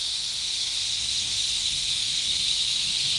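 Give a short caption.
Snake hissing: a continuous high hiss that doesn't let up.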